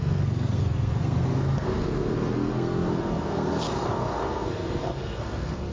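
Road traffic close by: a motor vehicle engine running loudly as it passes, a deep rumble at first, then a higher pitched engine note from about one and a half seconds in that fades out. A short crisp crunch about three and a half seconds in.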